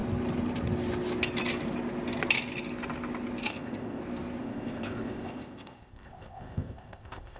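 A steady machine hum with sharp metallic clinks as a refuelling hose's metal nozzle is handled against an armoured vehicle's hull. About two-thirds in, the hum drops away, leaving quieter scattered clicks and gear rattles.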